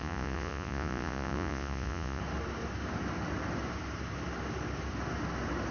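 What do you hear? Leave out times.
Steady cabin noise of a vehicle driving through floodwater: a low engine and road rumble with the hiss of tyres in water.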